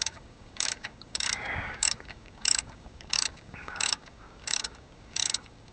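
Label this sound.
ratchet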